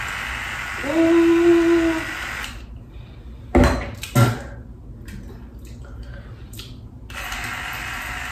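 Handheld water flosser, filled with mouthwash, running with a steady hissing spray, plus a short low hum about half a second in. The flosser stops about two and a half seconds in. Two short loud spits into the sink follow, and the flosser starts again near the end.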